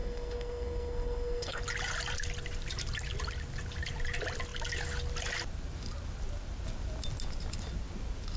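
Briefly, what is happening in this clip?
Knife working through raw eel flesh on a plastic-covered table: wet cutting, squelching and scraping with scattered clicks, and two sharp knocks.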